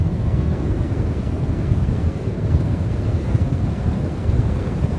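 Wind rumbling on the microphone over the wash of surf on the shore: a steady, low, noisy rush with no distinct events.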